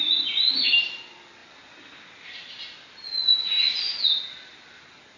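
A songbird singing two short phrases of high whistled notes that step downward, about three seconds apart.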